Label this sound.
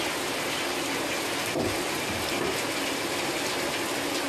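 rain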